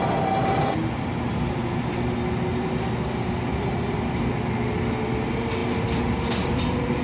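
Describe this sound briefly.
Relay Kamome limited express pulling away, heard from on board.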